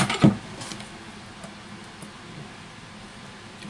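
A few sharp knocks and clicks in the first half second, from a Samsung Galaxy S8 and a metal pry tool being handled on a silicone repair mat. After that only a faint steady room hum remains while the tool works under the glued battery.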